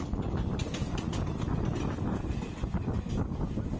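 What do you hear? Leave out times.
Passenger train running at speed.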